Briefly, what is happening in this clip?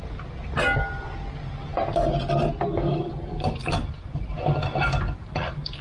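Kitchen utensils and pots clinking and clattering: a string of irregular knocks and clinks, some ringing briefly, over a steady low hum.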